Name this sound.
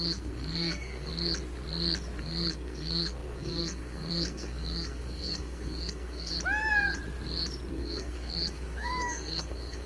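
hummingbird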